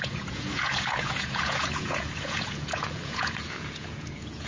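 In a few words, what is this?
footsteps in water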